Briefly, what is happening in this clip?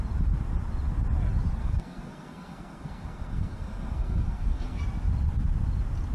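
Wind buffeting the microphone in a low rumble that comes and goes in long gusts, with a few sharp clicks in between.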